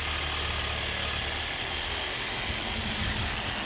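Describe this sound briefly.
Reciprocating saw (Sawzall) running steadily as it cuts through steel exhaust pipe, with a constant high whine over the rasp of the blade.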